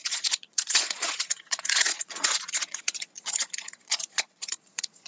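Foil wrapper of an Upper Deck Artifacts hockey card pack being torn and crumpled in the hands, a run of quick, irregular crinkling crackles.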